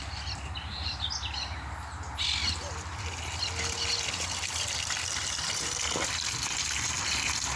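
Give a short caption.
Water from a garden hose pouring into freshly dug planting holes around banana seedlings.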